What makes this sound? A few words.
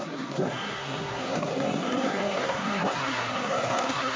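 motorcycle engine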